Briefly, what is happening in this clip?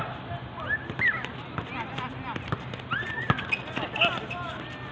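Distant shouts and calls from players during an outdoor basketball game, with a basketball bouncing on the hard court from time to time. A steady low hum runs underneath.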